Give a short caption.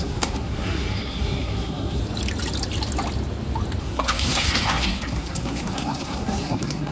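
Water splashing, trickling and dripping as a hand net scoops fish out of a nearly drained pond and water streams back off the mesh.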